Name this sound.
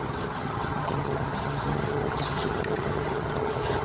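tripod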